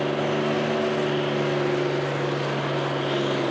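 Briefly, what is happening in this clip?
Super stock pulling tractor's diesel engine running hard under load as it drags the sled down the track.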